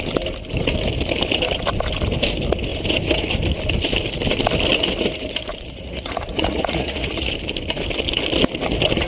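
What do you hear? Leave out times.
Wind rushing over the microphone of a bike-mounted action camera, with the steady rumble and rattle of a mountain bike riding down a rocky dirt trail.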